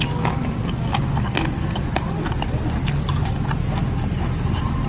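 A few faint, scattered clicks of a metal spoon against a ceramic plate as it scoops food, over a low steady hum.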